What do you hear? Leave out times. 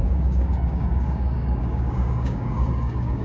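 Steady low rumble of a passenger train running, heard from inside the carriage, with a few faint clicks over it.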